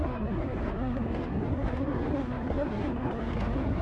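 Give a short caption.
Salvo of rockets firing from truck-mounted multiple rocket launchers. The launches follow so quickly that they merge into one loud, continuous rushing roar.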